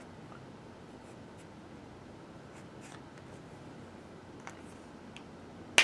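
Copic marker tip stroking faintly across sketchbook paper in a few short scratches, then one sharp click near the end.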